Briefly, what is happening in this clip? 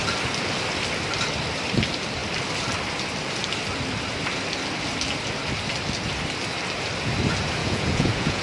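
Heavy typhoon rain pouring steadily in a dense, even hiss, with a few brief low rumbles rising and fading under it.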